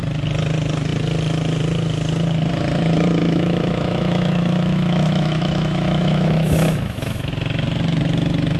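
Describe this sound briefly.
Motorcycle engine running steadily while riding, heard from on the bike.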